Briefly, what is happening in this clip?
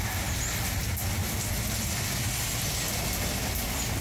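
Steady heavy rain with gusting wind rumbling on the microphone, and scattered sharp clicks throughout.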